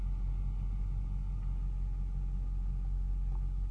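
Caterpillar D6D crawler dozer's six-cylinder diesel engine running steadily under load as the dozer pushes a stump, a continuous deep rumble.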